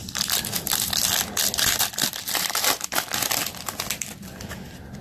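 Foil wrapper of a Panini Threads basketball card pack crinkling and tearing as it is pulled open by hand: a rapid run of crackles that thins out about a second before the end.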